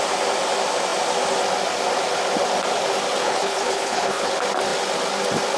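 Steady fan-like hiss with a faint underlying hum, and a few light clicks in the second half.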